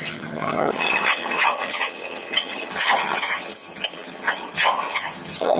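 Steel sprocket blanks clinking and clattering against each other and against metal as they are handled and set on a press die: scattered sharp metallic clicks with a bright ring. Near the end a machine starts a rapid, even knocking, about five beats a second.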